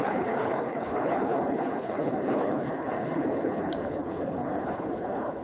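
Jet noise from a Boeing 747-400 freighter's four turbofan engines on its climb-out after takeoff: a dense, steady rush with a faint high whine, slowly fading near the end as the aircraft climbs away.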